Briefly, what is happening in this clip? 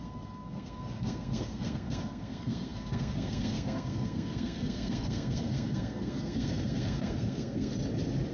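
A two-car Tatra tram set running past on the rails.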